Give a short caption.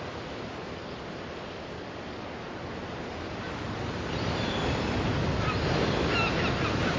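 Water washing against a rocky shore, a steady rushing noise.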